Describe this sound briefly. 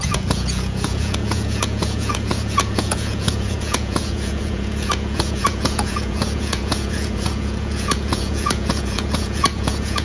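Bicycle foot pump being worked by foot, inflating a scooter's inner tube.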